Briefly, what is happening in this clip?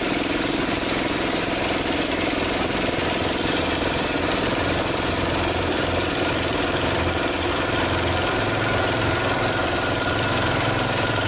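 An engine running steadily, driving the pump that loads water and chemical into a crop sprayer's tank.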